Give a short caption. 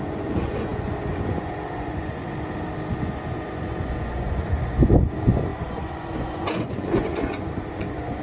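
Yanmar CBL40 backhoe's diesel engine running steadily while the hydraulic arm digs.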